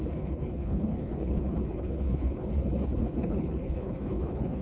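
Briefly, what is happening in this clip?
Steady rumble of an Odakyu 60000-series MSE limited express, heard from inside the carriage as it runs at speed through an underground station and on into the tunnel.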